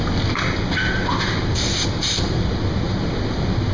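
Two quick spritzes from a pump spray bottle about two seconds in, spraying accelerator onto freshly applied CA glue to make it set faster.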